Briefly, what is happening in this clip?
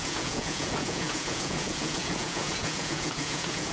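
Ex-GWR steam tank locomotive hauling a train, heard from an open carriage window just behind it: a steady, loud mix of working exhaust and the clickety-clack of wheels over rail joints.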